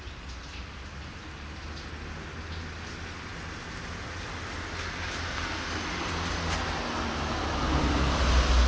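A road vehicle passing close by: a rumble with tyre hiss that swells over several seconds and is loudest near the end.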